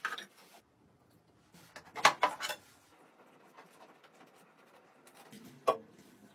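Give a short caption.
Household objects being handled.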